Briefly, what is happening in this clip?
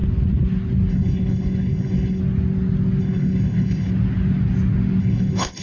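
A driver striking a teed golf ball.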